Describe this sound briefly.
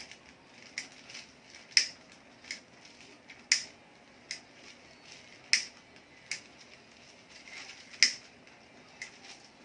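Kite paper (papel de hapon) crinkling under the hands as the sail is handled at a corner of the bamboo frame: about a dozen short, sharp crackles at irregular intervals, a few of them louder than the rest.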